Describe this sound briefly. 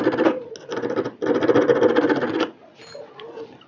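A small metal file scraped rapidly back and forth across a guitar fret wire set in a wooden block, flattening the fret's crown to make it like a worn fret.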